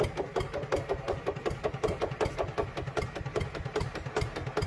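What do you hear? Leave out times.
Small RC model tractor running steadily with a fast, even, engine-like knocking and rattle.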